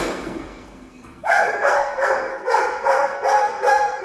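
Dog barking in a quick repeated run, about three barks a second, starting about one and a half seconds in. A short sharp noise at the very start fades over about a second.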